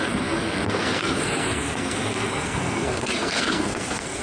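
Mixed vegetables sizzling steadily in hot oil in a large metal kadai, with a few sharp clicks of the lid and ladle against the pan.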